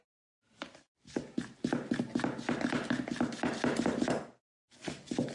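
Wooden spurtle stirring cake batter in a mixing bowl, knocking against the bowl in a steady rhythm of about four strokes a second, pausing briefly near the end.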